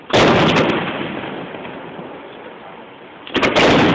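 Two aerial firework shells bursting, about three seconds apart: each a loud bang followed by a long rolling echo that fades away.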